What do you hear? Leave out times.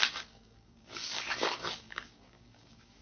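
White protective wrapping rustling and crinkling in a few short bursts as it is pulled off the clear plastic globe of a light stick.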